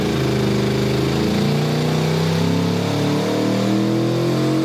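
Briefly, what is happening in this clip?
Aprilia Tuono V4 1100's 65-degree V4, breathing through a full Akrapovic carbon race exhaust, making a full-throttle dyno pull.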